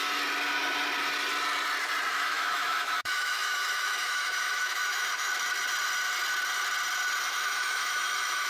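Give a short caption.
Leather splitting machine running steadily: a continuous mechanical whir with several fixed high tones.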